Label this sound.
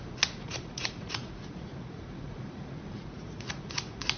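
nail file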